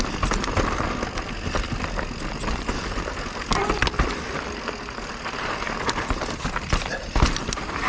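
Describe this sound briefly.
Full-suspension mountain bike (2021 Giant Reign Advanced Pro 29) riding down a rough dirt trail, heard close up from a chest-mounted camera: continuous tyre noise over dirt, roots and rock, with frequent clattering knocks and rattles from the bike over bumps and wind on the microphone.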